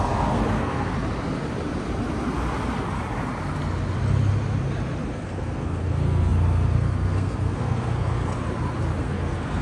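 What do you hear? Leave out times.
City street traffic: vehicles passing in a steady urban din.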